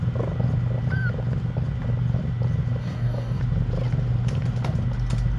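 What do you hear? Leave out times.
Newborn kittens mewing.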